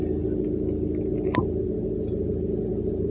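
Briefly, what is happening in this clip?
Steady low hum inside a car cabin.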